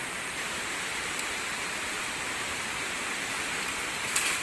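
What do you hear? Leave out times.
Steady rushing water noise, with a few sharp clicks and snaps scattered through it.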